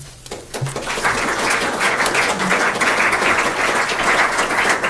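Audience applauding, starting softly about half a second in and growing steadily louder.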